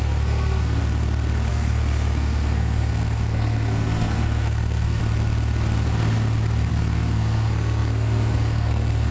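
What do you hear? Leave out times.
Boat's engines running steadily at speed, a constant low drone, with water rushing and spraying along the hull.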